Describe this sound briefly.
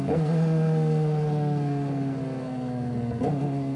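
Kawasaki Ninja ZX-4RR's inline-four through an SC Project exhaust.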